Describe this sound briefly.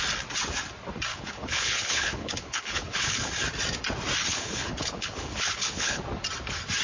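Dreadnought file worked along the freshly trimmed edge of a steel sheet-metal repair panel in repeated strokes, with a couple of short pauses. The filing blends the highs and lows of the cut edge.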